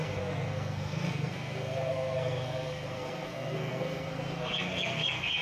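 Outdoor ambience with a steady low hum of traffic or an idling engine, and a bird chirping four times in quick succession near the end.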